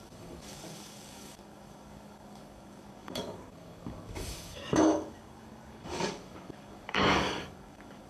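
A spatula knocking and scraping against a non-stick frying pan: a few sharp clinks, the loudest about five seconds in, then a longer scrape just after seven seconds.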